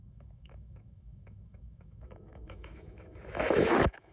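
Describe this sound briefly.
Light rustling and small clicks of handling.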